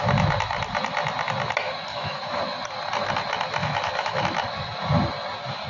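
Rapid mechanical clicking from a small jewellery-making tool, over a steady high whine.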